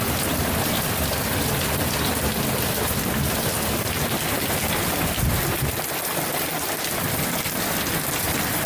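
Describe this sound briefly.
Heavy rain falling.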